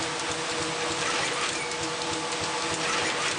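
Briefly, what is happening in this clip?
IBIS Smart-binder saddle-stitching machine running: a continuous mechanical clatter from its sheet feed, stitching heads and folding rollers over a steady hum.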